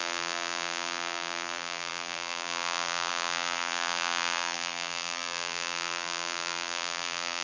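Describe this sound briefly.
Iseki combine harvester running in a rice field: a steady engine and machinery hum with one constant whine over a dense mechanical noise.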